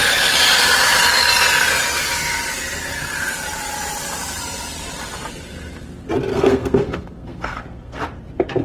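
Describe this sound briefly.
Power saw cutting oak wood, run in two long stretches that start and stop abruptly, its pitch sagging in the first cut. A few knocks of wood being handled come between the two cuts.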